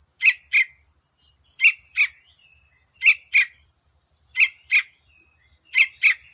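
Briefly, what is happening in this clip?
Young yellow-vented bulbul (trucukan) calling.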